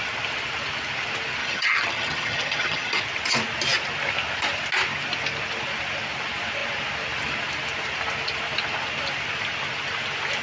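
Pot of chicken caldereta simmering steadily in its tomato sauce; between about one and a half and four and a half seconds in, a handful of sharp clinks and scrapes of a spoon against the pot as the stew is stirred.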